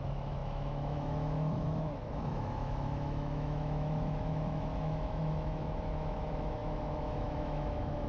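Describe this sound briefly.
Motorcycle engine running as the bike rides along a street, its pitch rising and falling as the rider accelerates and eases off.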